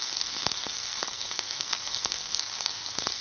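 Barbecue-glazed beef short rib sizzling on a hot grill grate: a steady hiss with frequent sharp crackles and pops.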